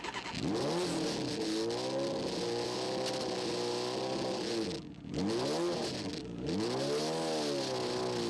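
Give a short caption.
Formula Student race car engine accelerating hard and revving up and down repeatedly through the gears, heard from the cockpit.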